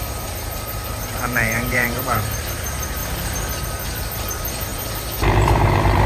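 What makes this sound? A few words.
boat engine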